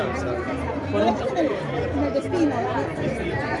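People talking: speech with the chatter of a crowd in a large room.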